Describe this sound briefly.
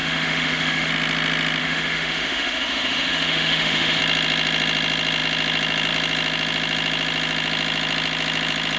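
Kubota V2203 four-cylinder 2.2-litre diesel engine running steadily at a constant speed on its stand.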